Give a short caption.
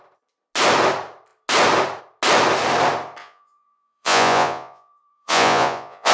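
Schmeisser AR-15 Dynamic semi-automatic rifle in .223 Rem firing.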